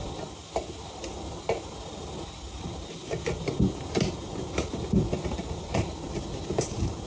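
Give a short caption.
Irregular clicks, taps and knocks from hands handling a stainless-steel electric kettle, its plastic handle and its base.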